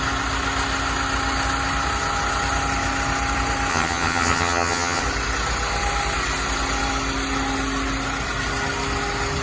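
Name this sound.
excavator engine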